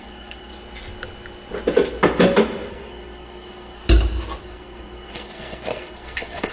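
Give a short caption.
Powdery freezer frost being crunched and chewed close to the microphone.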